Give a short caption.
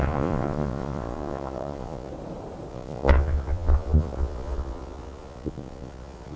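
Aerial firework shells going off one at a time.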